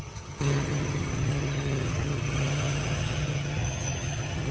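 Street ambience of passing motor traffic: a steady rumble that starts abruptly about half a second in, where the picture cuts to the street.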